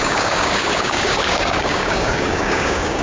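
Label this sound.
water splashing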